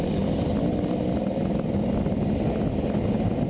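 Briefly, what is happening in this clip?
Dirt bike engine running under way, its revs rising and falling with the throttle, heard close from the rider's helmet.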